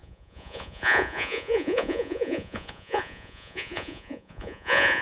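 A woman laughing softly, a run of short chuckles starting about a second in, with a short breathy sound near the end.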